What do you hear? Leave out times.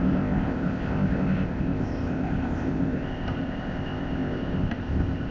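Inside an R160 subway car.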